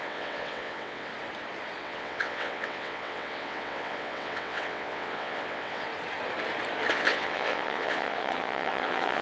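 Steady rolling and wind noise of a bicycle ride heard from a bike-mounted action camera, growing slightly louder toward the end, with a few light clicks and rattles.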